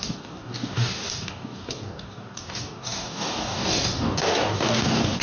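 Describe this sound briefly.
Cardboard shipping case being opened by hand.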